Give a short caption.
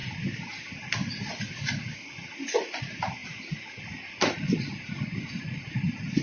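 Hard plastic parts of a toy kitchen set knocking and clicking as the set is handled and turned over, with several sharp clicks.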